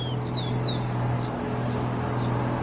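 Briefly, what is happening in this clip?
Rufous-collared sparrow (tico-tico) singing: short phrases of a few high, down-slurred whistles, repeated several times.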